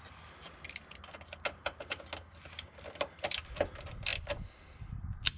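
Irregular metallic clicks and clinks of a socket, extension bar and ratchet as an engine-mount bolt is undone and spun out by hand, with one last louder click near the end.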